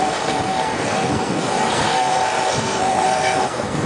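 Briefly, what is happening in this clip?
NSWGR C38-class steam locomotive 3801 running with steam hissing and a run of rapid exhaust chuffs.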